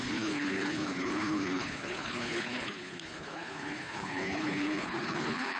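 250cc MX2 motocross bikes racing past, their engines revving up and falling back repeatedly as the riders work the throttle through the turns, with a brief drop in engine noise about halfway through.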